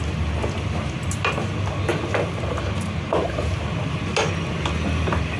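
Wooden spatula stirring thin gravy in a metal pot, knocking against the pot's side about six times, sharpest about three and four seconds in, over a steady low hum.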